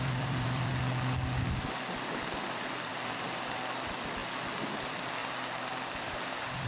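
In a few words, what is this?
engine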